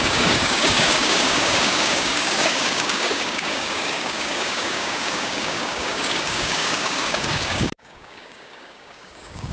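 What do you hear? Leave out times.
Sea water washing over a rocky shore, a steady rushing hiss, with gusts of wind rumbling on the microphone.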